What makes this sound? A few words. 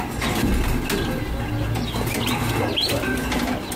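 canary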